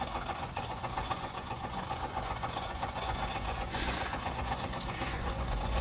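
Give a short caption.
Wilesco toy steam engine running smoothly under steam, a rapid, even beat that grows gradually louder.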